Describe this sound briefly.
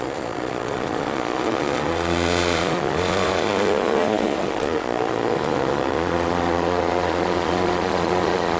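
Suzuki Cappuccino's turbocharged 657 cc three-cylinder F6A engine at full track pace, heard from inside the cabin. The revs climb repeatedly through the gears.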